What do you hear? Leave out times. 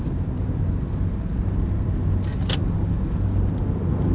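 Car cabin noise while driving.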